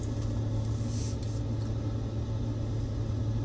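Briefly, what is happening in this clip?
Steady low mechanical hum and rumble that holds one pitch without rising or falling.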